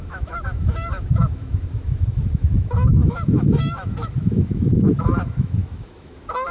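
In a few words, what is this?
goose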